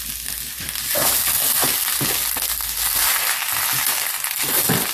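Wooden spatula stirring and turning jollof rice in a hot frying pan: an irregular scraping of the rice over a soft, steady sizzle.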